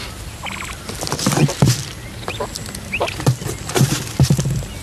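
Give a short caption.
Quail pecking and scuffling at scattered grain on dirt and around a plastic basket.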